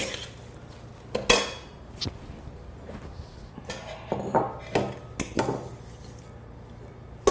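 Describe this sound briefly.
Stainless steel mixing bowl being handled as a carrot salad is tossed in it and tipped into a serving bowl: irregular clanks and scrapes of metal on bowl and countertop.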